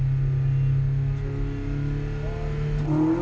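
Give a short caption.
Mazda MX-5 rally car's four-cylinder engine heard from inside the cabin: a low steady rumble.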